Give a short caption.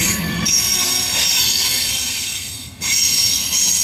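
A train running with high-pitched wheel squeal that comes in repeated stretches.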